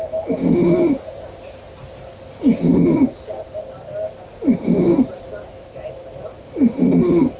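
A sleeper snoring faintly and regularly: four snores about two seconds apart.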